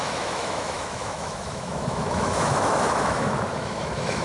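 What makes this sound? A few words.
sea waves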